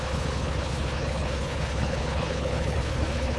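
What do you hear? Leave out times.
Richpeace multi-needle chainstitch quilting machine running, its row of needles stitching at a fast even rate: a rapid chatter over a low hum and a steady tone.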